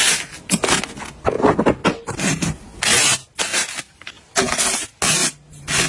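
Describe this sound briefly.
A run of close-up handling sounds: rustles, rubs and scrapes of packaging and plastic storage containers following one another.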